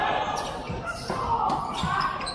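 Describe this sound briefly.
Futsal ball being kicked and bouncing on the hard court, a string of sharp knocks at uneven intervals, with players shouting. Both echo in a large indoor hall.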